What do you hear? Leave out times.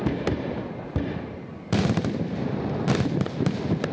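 Aerial fireworks display: a dense barrage of shell bursts and crackling, with sharp bangs throughout.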